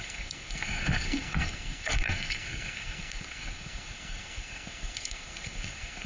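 Handling sounds as a caught pike is lifted over a float tube: a cluster of three or four knocks and rustles about one to two seconds in, then a few faint clicks over low water noise.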